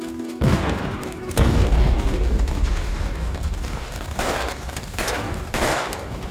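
Explosions dubbed into a war drama: a blast about half a second in, then a bigger, deeper one a second later that rumbles on, and two more blasts later on.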